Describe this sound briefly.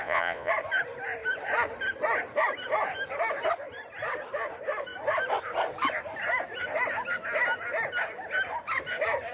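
Several dogs barking and yelping at once, a continuous din of overlapping short barks and yips.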